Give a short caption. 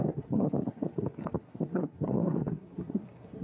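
Nissan Xterra SUV crawling over a rough, rocky dirt road, its engine a low steady hum.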